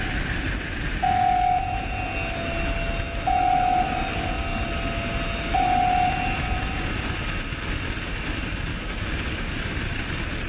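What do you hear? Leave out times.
A steady, unbroken engine roar.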